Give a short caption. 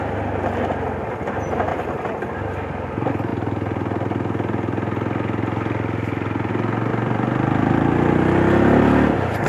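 Yezdi Roadster's 334 cc single-cylinder engine running on the move.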